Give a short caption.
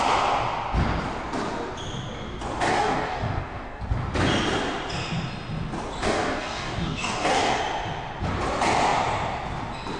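Squash rally: the ball is struck by racquets and smacks off the court walls in quick, irregular succession, each hit echoing in the enclosed court, with shoes squeaking on the wooden floor.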